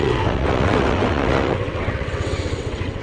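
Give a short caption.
Motorcycle engine running at riding speed, with wind rumbling on a helmet-mounted action camera's external microphone.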